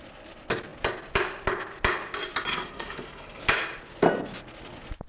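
A farrier's hammer striking a horseshoe held in a vise: about eight sharp metal blows at uneven intervals, some leaving a brief metallic ring.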